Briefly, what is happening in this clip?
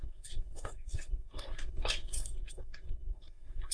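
Kitten suckling milk from a feeding bottle close to the microphone: a quick, irregular run of wet sucking and smacking clicks.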